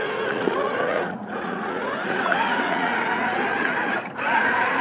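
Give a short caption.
An RC crawler's electric motor and drivetrain whine as it churns its tyres through sticky mud, the pitch wavering with speed and load.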